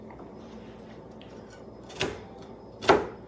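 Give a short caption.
Kitchen knife dicing a bell pepper on a cutting board.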